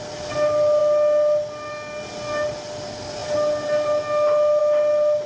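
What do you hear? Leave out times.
CNC router spindle running with a steady high-pitched whine and a hiss of cutting as the bit carves a relief pattern into wood. The whine swells and falls again and again as the bit moves through the cut.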